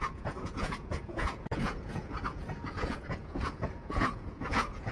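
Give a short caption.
A loaded freight train of open-top steel wagons passing close by: a steady rumble and rasping hiss of wheels on rail, broken by a constant run of irregular clicks and clatters as the wheelsets cross the track.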